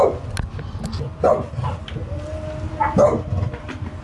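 A dog barking, three sharp barks about a second and a half apart.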